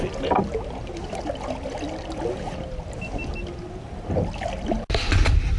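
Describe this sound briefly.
Open-air background on a small anchored fishing boat.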